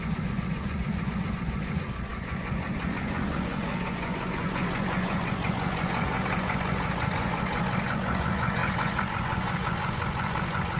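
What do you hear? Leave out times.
Ford 7.3 IDI V8 diesel engine idling with a steady diesel clatter. The owner suspects one bad fuel injector of causing its heavy exhaust smoke. It gets louder.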